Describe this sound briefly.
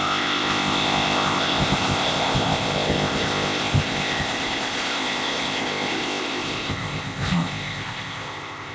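Lifted Jeep CJ's engine running under load as it drives, its pitch rising and falling with the throttle.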